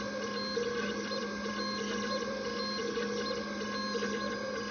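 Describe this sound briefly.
PocketNC V2 desktop five-axis CNC mill running.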